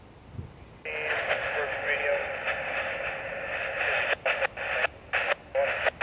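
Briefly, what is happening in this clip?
Railroad radio traffic on a scanner.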